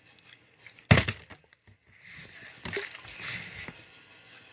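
Liquid sloshing inside a partly filled plastic soda bottle as it is swung in the hand, after a sharp thud about a second in.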